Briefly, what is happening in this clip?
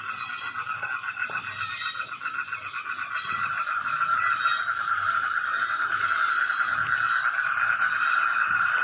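Night chorus of crickets and frogs: several steady, overlapping trills at different pitches.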